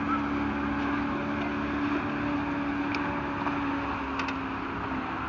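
Motorboat engine droning steadily, its pitch sagging slightly near the end, with a few faint ticks over it.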